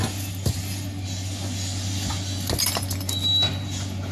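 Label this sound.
clinking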